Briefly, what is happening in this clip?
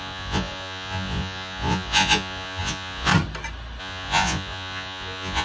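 Sharp metallic clicks and taps, a dozen or so at irregular intervals, as a screwdriver pries at the sheet-steel top lid of a Kenwood car cassette stereo to work it free.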